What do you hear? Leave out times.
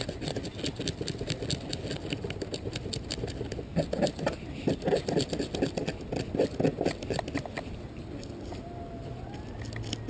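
Handheld serrated fish scaler scraping the scales off a whole porgy (scup), tail toward head.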